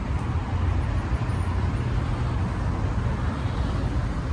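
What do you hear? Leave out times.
Steady low rumble of road traffic, a continuous hum without distinct passing vehicles or other events.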